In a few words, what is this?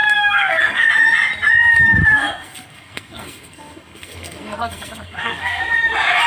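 rooster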